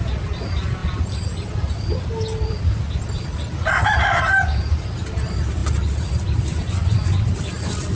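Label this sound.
chicken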